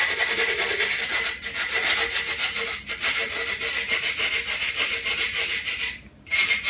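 Sanding sponge rubbed on the cut glass edge of a wine bottle: rapid scraping strokes with brief pauses, smoothing the sharp rim left after breaking the bottle.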